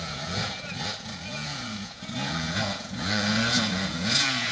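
Dirt bike engine revving up and down over and over as the rider works the throttle through rough, muddy ground, growing louder as the bike comes closer.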